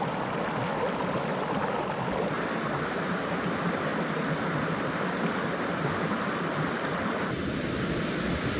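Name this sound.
stream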